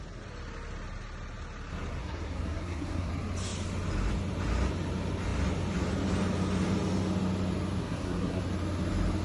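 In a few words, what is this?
diesel engine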